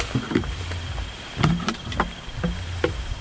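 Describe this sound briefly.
Eating sounds of someone eating rice and curry by hand from a steel plate: scattered small clicks, smacks and chewing.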